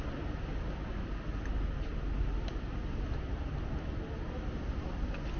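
City street ambience: a steady low rumble of traffic on wet roads, with a few faint ticks here and there.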